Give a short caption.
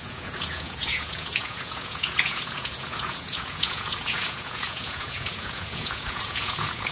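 A stream of running water splashing over hands and raw beef shank as the meat is rinsed clean: a steady, spattering hiss.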